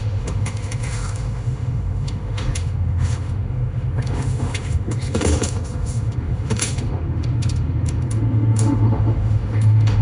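Hands scratching and picking at the plastic shrink-wrap seal of a smartphone box to open it, with small crinkles and clicks and one sharp click about halfway through. A steady low hum runs underneath.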